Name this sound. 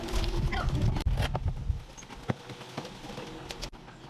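chicken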